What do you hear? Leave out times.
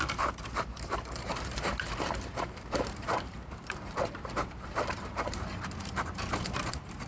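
Quick, irregular scraping and gritty patter of dry concrete mix and soil being worked in around the base of a wooden fence post.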